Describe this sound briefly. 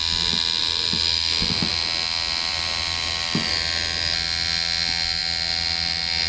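Dragonfly X2 rotary tattoo machine running at 9 volts with its give screw turned fully down: a steady electric buzz with no give, the machine hitting hard.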